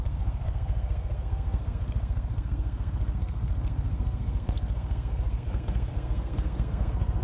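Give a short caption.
Ford 3600 tractor's three-cylinder engine running steadily with an even low pulse.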